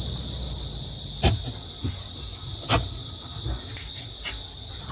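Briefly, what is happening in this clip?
A steady, high-pitched chorus of insects trilling.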